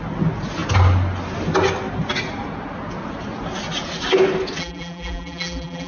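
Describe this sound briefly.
Knife cutting up a large fish on a plastic cutting board: irregular knocks and short scrapes of the blade through flesh and bone.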